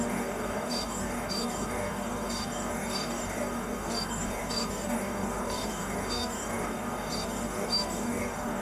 This factory is using biogas in aim to produce energy. Gas comes from the biggest dump of Belgium. Recording of an installation set in alarm, because of a boiler shutdown.
Mont-Saint-Guibert, Belgium, 2 October